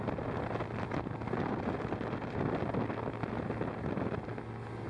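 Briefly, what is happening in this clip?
Motorboat underway at speed: a steady low engine drone beneath rushing water and heavy wind buffeting on the microphone, swelling and easing irregularly.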